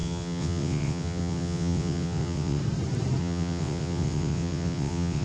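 A steady low background hum, even in level throughout, with a few faint high-pitched chirps near the start.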